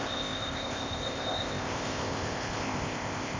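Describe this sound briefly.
Steady low outdoor rumble of background noise, even in level throughout, with no hits or calls standing out.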